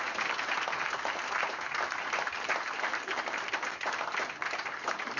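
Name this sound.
applause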